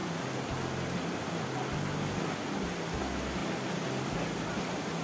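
Steady rush of river water over rocks, with an intermittent low rumble underneath.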